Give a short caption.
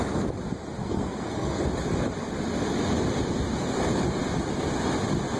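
Ocean surf.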